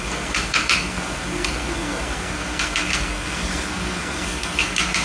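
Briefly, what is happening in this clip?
Paintbrush tapped against the rim of the paint pots and water bucket: three short groups of quick clicks, three or four taps each, over a steady low hum.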